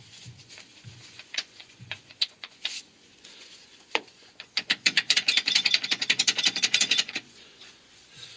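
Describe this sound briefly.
Hand ratchet clicking in bursts as the lower control arm's mounting bolts are run into the subframe, without being torqued.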